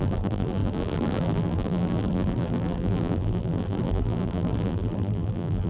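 Strong wind buffeting the camera's outdoor microphone: a loud, continuous rumble that rises and falls in gusts.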